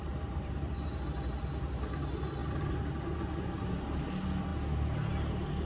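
A steady low rumble with no clear source, and a few sharp clicks near the end.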